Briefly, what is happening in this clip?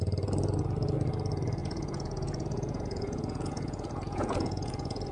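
Small scooter-type motorcycle's engine running as it is ridden slowly over a rough dirt track.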